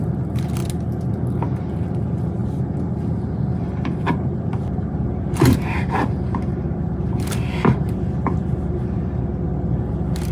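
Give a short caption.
Kitchen knife slicing and dicing a block of Spam on a wooden cutting board.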